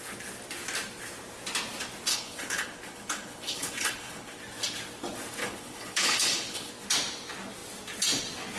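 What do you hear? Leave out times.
Quarter-inch plastic sampling tube being fed down an engine's dipstick tube, with the oil-sampling vacuum pump in hand: irregular light scraping and clicking handling noises.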